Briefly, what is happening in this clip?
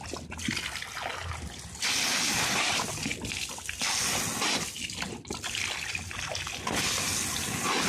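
Garden hose stream splashing onto a wet concrete patio, swelling and fading in uneven surges as dogs bite and snap at the water.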